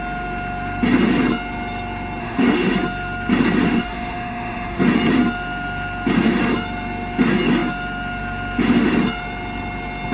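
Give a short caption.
Sirona CEREC MC XL dental milling unit milling a ceramic block: a steady high motor whine.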